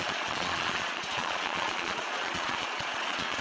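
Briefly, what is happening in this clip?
Heavy wind-driven rain from a tornado-spawning thunderstorm pelting down in a loud, steady hiss with a constant crackle of drops.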